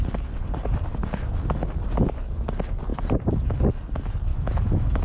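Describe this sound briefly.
A horse's hooves drumming steadily on a grass track at a canter, heard from the rider's camera, with a continuous low rumble underneath.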